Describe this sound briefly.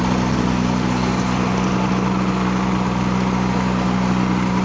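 Flex-wing microlight trike's engine running steadily at idle on the ground, an even drone that holds the same pitch throughout.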